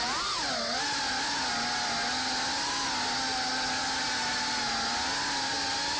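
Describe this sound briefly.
Brushless motors and ducted 3.5-inch propellers of a GEPRC Cinelog 35 FPV quadcopter whining loudly, heard through its onboard camera's microphone.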